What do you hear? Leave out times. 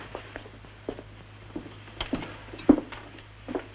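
A scuffle.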